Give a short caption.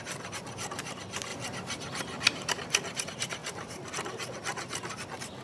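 A Dark Timber Bushcrafter knife scraping bark and knots off a freshly cut maple stick, with irregular rasping strokes along the wood.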